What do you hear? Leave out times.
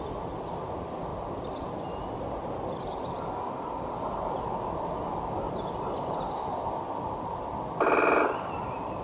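Great spotted woodpecker drumming on a tree trunk.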